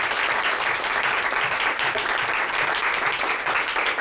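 Audience applauding: many hands clapping in a dense, steady patter, easing slightly near the end.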